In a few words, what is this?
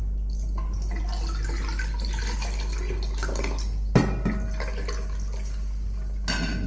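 liquid pouring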